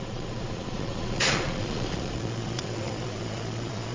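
Steady low electrical hum of a powered-up CNC milling machine, with one sharp knock about one and a half seconds in and a couple of faint ticks.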